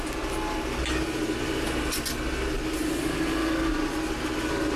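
Heavy-equipment diesel engine running steadily, with sharp knocks about a second in and two more close together about two seconds in.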